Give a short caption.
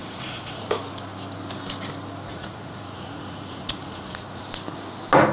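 Trading cards being handled: faint clicks and rustles.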